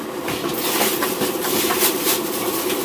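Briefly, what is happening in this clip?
A steady mechanical hum, with scattered light clicks and scrapes of a utensil and plate as spaghetti is served from a foil tray.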